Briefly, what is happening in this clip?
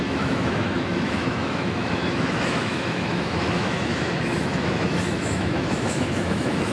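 Double-stack intermodal freight train's container well cars rolling past on steel wheels: a steady, loud rolling rumble with wheel clatter over the rails.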